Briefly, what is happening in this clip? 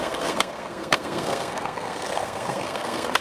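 Skateboard wheels rolling over pavement in a steady rumble, with a few sharp clacks along the way, some in quick pairs.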